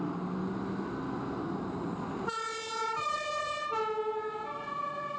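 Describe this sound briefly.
An emergency vehicle passing under a German two-tone siren (Martinshorn), the horn switching back and forth between a high and a low tone. The vehicle is heard coming closer first.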